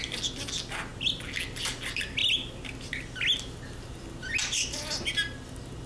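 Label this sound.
budgie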